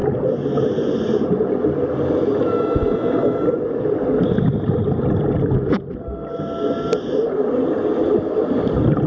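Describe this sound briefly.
Underwater sound from scuba divers: a steady low rumble.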